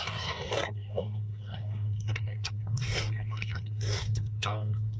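Close-up chewing of rice with dal and saag being eaten by hand, with scattered soft clicks and wet mouth smacks over a steady low hum.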